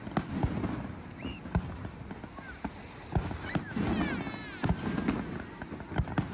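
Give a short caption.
Fireworks display.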